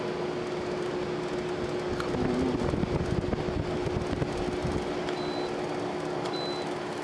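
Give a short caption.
Comfort Aire 15,100 BTU window air conditioner running just after being switched on.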